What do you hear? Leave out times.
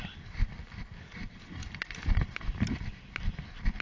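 Running footsteps thudding on a dry forest floor, with sharp crackles of twigs and dry grass underfoot and hard panting breath close to a chest-mounted camera.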